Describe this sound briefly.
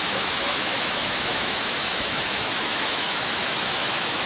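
Waterfall and rushing river water.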